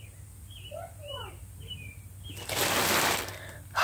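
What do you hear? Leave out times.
A girl breathing out audibly.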